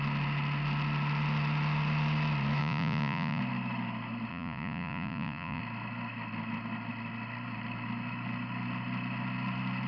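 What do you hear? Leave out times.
Quad bike engine running under way.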